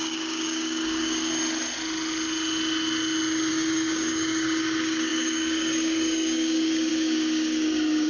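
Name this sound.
RC helicopter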